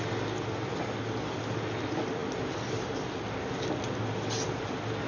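Rice-flour batter with grated carrot and coconut sizzling faintly in a non-stick pan on low heat while it is stirred with a spatula and cooks into a thick dough, with one brief scrape about four and a half seconds in.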